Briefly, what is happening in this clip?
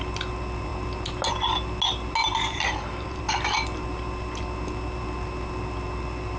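Metal spoon clinking and scraping against a ceramic bowl of ramen, in quick runs of light ringing taps with pauses between.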